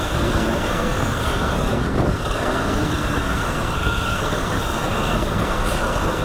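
Sur Ron Light Bee X electric dirt bike ridden fast on a dirt trail: heavy wind rumble on the helmet microphone and tyre noise, with a faint whine from the bike that rises and falls.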